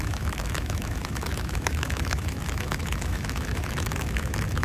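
Raindrops ticking irregularly, over a steady low rumble of wind on the microphone.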